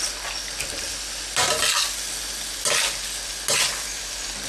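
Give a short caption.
Metal spatula scraping and knocking against a wide stainless steel pan as raw chicken pieces are mixed into a spiced masala over a steady sizzle on high heat.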